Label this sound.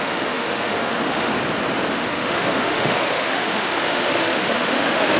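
ocean surf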